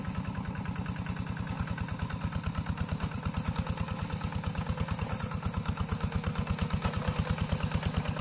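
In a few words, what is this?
hand tractor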